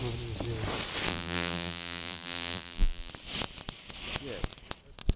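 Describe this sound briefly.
Ground firework spraying sparks.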